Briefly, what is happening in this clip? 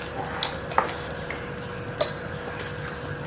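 Metal spoons clinking and scraping on plates as people eat, in scattered, irregular light clicks over a faint steady hum.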